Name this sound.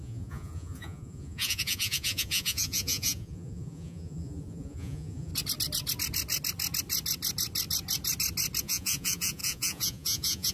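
babbler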